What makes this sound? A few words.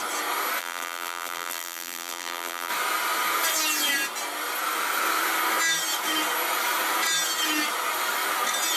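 power planer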